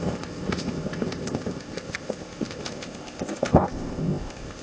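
Underwater sound picked up by an action camera in its housing while diving: a steady low rumble with many scattered clicks and crackles.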